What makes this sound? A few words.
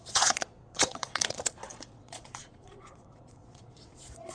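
card pack wrapper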